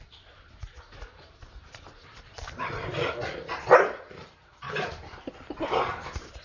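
Dogs barking in excited play: several barks from about three seconds in, the loudest about four seconds in.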